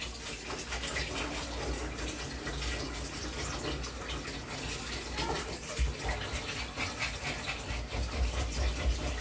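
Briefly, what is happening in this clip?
Water running from a kitchen tap into a stainless steel sink as a fish is rinsed and cleaned under it, with a few brief knocks against the sink.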